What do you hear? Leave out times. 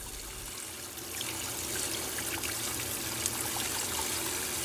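Kitchen tap water running steadily onto a boiled chicken breast and a colander in a stainless steel sink as the chicken is rubbed clean under the stream.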